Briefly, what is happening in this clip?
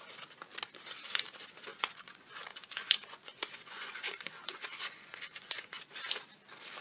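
Origami paper being creased and worked by hand, with irregular crinkling and many sharp crackles as the flaps of a large sink fold are pressed into shape on each side.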